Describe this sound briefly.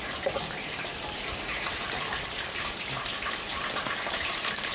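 Chicken wings deep-frying in hot oil in cast-iron Dutch ovens: a steady sizzle and crackle.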